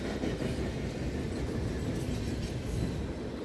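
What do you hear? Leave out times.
Freight train flatcars loaded with military vehicles rolling past close by, wheels clicking over the rail joints.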